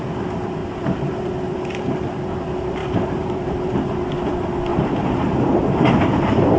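Ride inside a British Rail slam-door electric multiple unit (Class 305, 307 or 308) on the move: a steady running rumble with a hum that stops about four and a half seconds in. The train then grows louder, with a few sharp clicks of the wheels over rail joints near the end.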